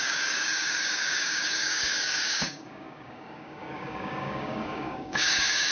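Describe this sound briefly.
Compressed air hissing at the spindle head of a home-built CNC router during an automatic tool change, as it puts back a drill and picks up an end mill. It comes in two long blasts.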